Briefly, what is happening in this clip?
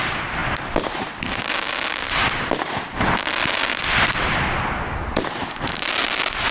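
Consumer fireworks going off in quick succession: sharp bangs and pops mixed with hissing bursts.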